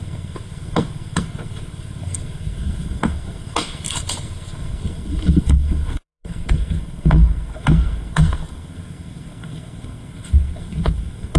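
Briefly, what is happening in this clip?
Irregular chopping and knocking, as of a hand tool striking wood.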